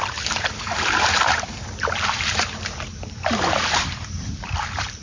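Footsteps wading through shallow marsh water, splashing and sloshing in irregular bursts.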